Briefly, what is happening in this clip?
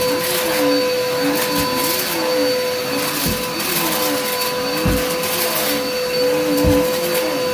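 Upright vacuum cleaner running on carpet with a steady motor whine.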